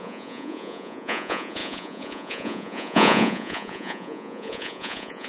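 Butter paper (baking parchment) rustling and crinkling as it is pressed against the inside wall of an aluminium cake tin, with light clicks and taps of fingers and paper on the metal. The loudest rustle comes a little over two and a half seconds in.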